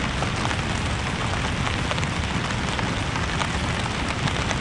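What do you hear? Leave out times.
Heavy rain falling steadily on a tarp.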